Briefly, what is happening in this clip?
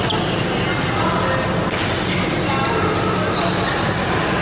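Badminton rackets striking shuttlecocks in sharp, scattered pops, with short high squeaks of court shoes, over background chatter and a steady hum in a large sports hall.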